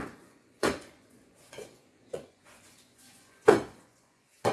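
Hard objects knocking or clattering, about six separate sharp strikes at uneven intervals, each dying away quickly.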